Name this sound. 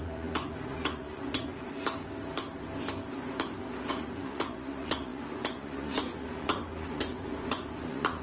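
hammer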